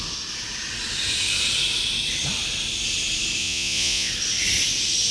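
A vocal ensemble making soft, unpitched hissing breath sounds. The sound swells gradually and is fullest near the end.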